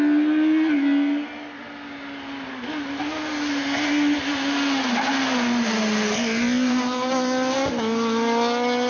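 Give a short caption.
Rally cars at full throttle going past one after another. Each engine revs up in steps through quick upshifts and fades as the car moves away.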